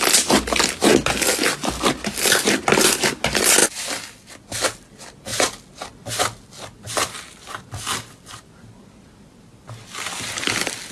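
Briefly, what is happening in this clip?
Hands kneading and pulling apart thick slime, making a dense run of crackling, popping clicks.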